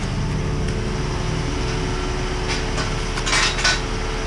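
Diesel engine of a mobile boat travel lift running steadily with a low rumble, carrying a catamaran in its slings. A few short metallic clinks and rattles come about three seconds in.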